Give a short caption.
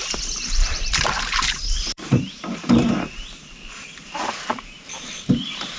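Birds chirping.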